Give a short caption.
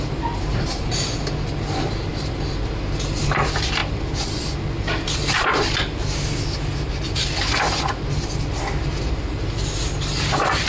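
Pages of a paperback sticker book turned by hand.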